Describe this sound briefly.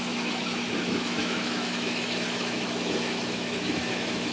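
Reef aquarium's circulation running: steady trickling and splashing of moving water over a low, steady pump hum.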